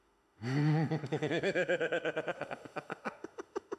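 A man laughing: a burst of rapid, pitched pulses of voice that starts about half a second in and gradually fades.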